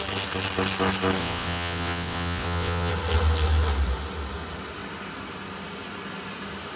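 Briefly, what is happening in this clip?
Flexible-drive polisher spinning a felt polishing bob against the inside of a cylinder head port, a steady motor hum with a hiss, to blend the grinding marks.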